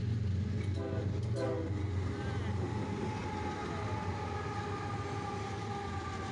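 CSX freight train's diesel locomotives passing close by, engines running with a steady low hum. A few short tones sound about a second in, then a steady higher tone is held through the rest.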